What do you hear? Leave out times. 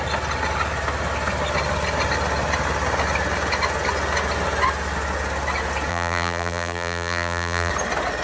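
Diesel engine of a heavy earthmoving machine running steadily, its low note dipping and swelling several times, with clattering from the machine's work.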